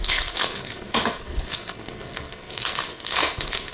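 A baseball card pack wrapper being torn open and crinkled by hand, in several short crinkling bursts, the sharpest about three and a half seconds in.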